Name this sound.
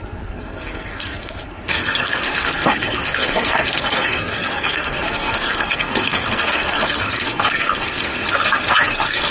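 water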